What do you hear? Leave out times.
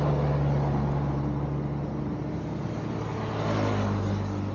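A motor vehicle passing close by on the road.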